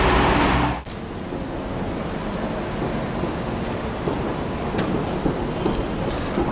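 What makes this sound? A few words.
city ambience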